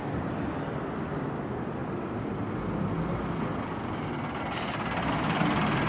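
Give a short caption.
City street traffic: cars and heavier vehicles running past.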